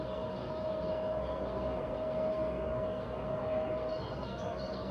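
Distant Lockheed P-3C Orion's four Allison T56 turboprops running steadily with an even tone as the aircraft rolls out on the runway after landing. Birds chirp over it, most busily near the end.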